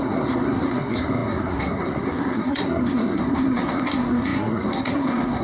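Steady outdoor background hum, with a low drone through the middle and a few light ticks, the sharpest about two and a half seconds in.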